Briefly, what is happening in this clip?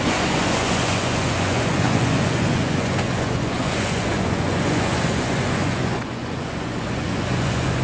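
Breaking surf and churning sea water, with wind buffeting the microphone and a low steady rumble underneath.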